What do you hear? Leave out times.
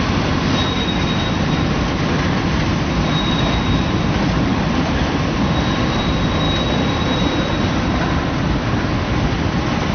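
Freight train of hopper cars rolling across a steel girder bridge: a steady rumble of wheels on rail.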